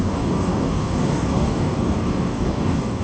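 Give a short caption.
Wind rushing over a GoPro mounted on a Bixler 2 model plane, with the whine of its electric motor and propeller.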